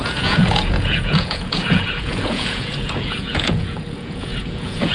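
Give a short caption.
Small waves lapping against a bass boat's hull.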